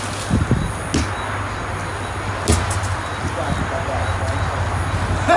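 A football being kicked while juggling: a few sharp knocks, the loudest about two and a half seconds in, over a steady low hum. Voices start near the end.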